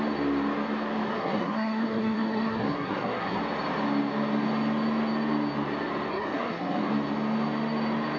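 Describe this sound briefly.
Sanitaire SC679J commercial upright vacuum cleaner running steadily as it is pushed back and forth over dry carpet, its motor and brush roll giving a loud, even whir. Under the whir a low hum shifts slightly in pitch from stroke to stroke.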